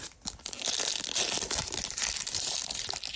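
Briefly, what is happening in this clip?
Foil wrapper of a Panini Select basketball card pack being torn open and crinkled.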